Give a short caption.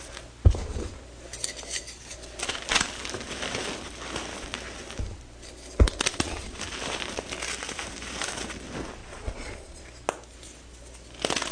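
Blocks of gym chalk crushed and crumbled between the fingers: dry, crunchy crumbling in repeated bouts.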